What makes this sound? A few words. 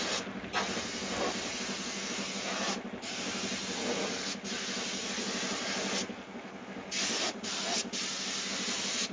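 spray gun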